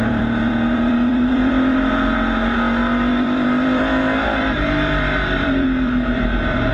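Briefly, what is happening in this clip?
Pro Truck race truck's engine heard from inside the cockpit while lapping a short oval.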